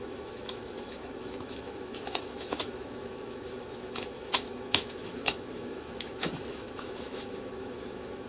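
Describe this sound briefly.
Cockatoo's beak handling paper dollar bills.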